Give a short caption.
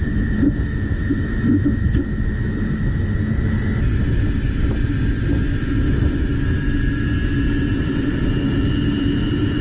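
Hydronic diesel heater starting up: its combustion air fan runs over a steady hum and rush.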